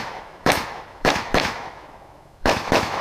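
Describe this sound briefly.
Rapid pistol fire from an IPSC Open-division competition pistol: sharp cracks in quick strings of two to four shots.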